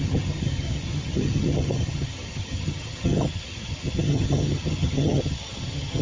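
Irregular low rustling and soft bumps, loudest about one and a half and three seconds in, over a faint steady hiss.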